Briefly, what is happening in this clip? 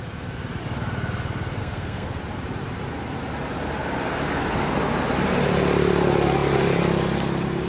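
A motor vehicle passing.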